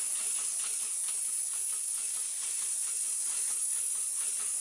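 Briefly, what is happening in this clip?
Airless paint spray gun hissing steadily as it atomises thick elastomeric coating onto siding.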